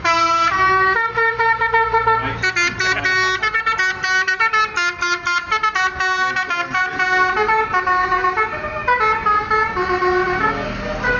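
Vehicle horns sounding from a procession of passing vans, several horns at different pitches overlapping in a long run of honks that starts about half a second in, over the low rumble of engines.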